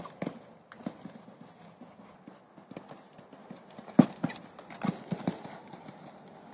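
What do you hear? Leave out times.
A horse's hooves beating on sand arena footing at a canter.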